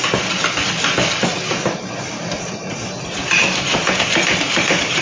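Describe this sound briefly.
Wire balloon whisk beating a thick egg-yolk and flour batter by hand in an enamel bowl: a fast, irregular run of light scraping and clicking as the wires hit the sides of the bowl.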